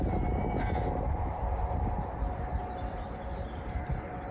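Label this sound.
bird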